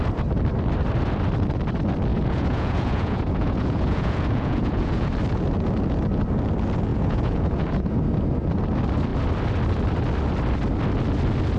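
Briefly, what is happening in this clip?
Heavy, steady wind rush on the microphone of a sport motorcycle riding at highway speed, the wind blast covering the engine and road sound.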